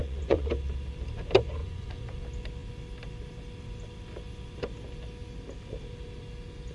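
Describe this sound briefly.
A few sharp plastic clicks and taps as the RC truck's hard body shell is pressed and handled.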